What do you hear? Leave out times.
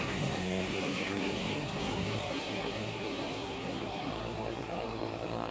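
A vehicle engine running steadily.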